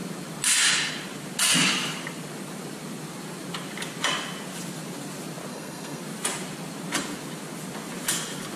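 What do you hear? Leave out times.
Sharp metallic clicks from a torque wrench on the cylinder head bolts of a Detroit Diesel 3-53T as the head is torqued down.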